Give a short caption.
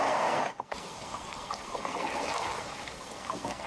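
Water washing and rippling against the hull of a 14-foot Sports Pal canoe as it moves across a calm lake.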